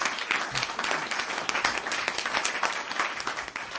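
Audience applause: dense clapping that fades out near the end.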